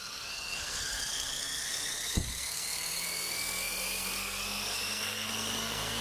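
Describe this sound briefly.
Radio-controlled model helicopter spooling up.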